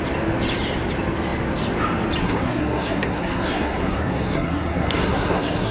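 Outdoor ambience: a steady low background hum with small birds chirping now and then, and one short, sharp note near the end.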